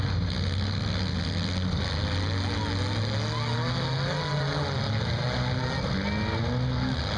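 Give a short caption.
Several compact demolition-derby cars' engines running and revving at once, their pitch rising and falling, with voices in the background.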